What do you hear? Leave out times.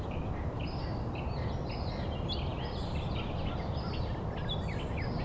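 Small birds chirping many times over a low, steady background hum.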